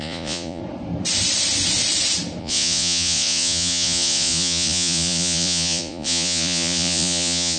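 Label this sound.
spray gun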